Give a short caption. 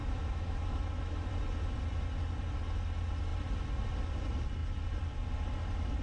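Honda CB223S's 223 cc air-cooled single-cylinder engine running steadily at cruising speed, heard from the rider's seat.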